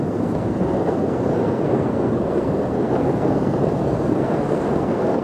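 Steady rush of wind over the microphone of a motorcycle cruising at about 55 km/h, mixed with the bike's running and road noise.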